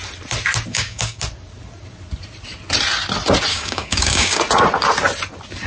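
Five quick, sharp taps on a hard surface, sounding out the 'tap, tap, tapping' on the door. From about halfway through, papery rustling as a picture-book page is turned.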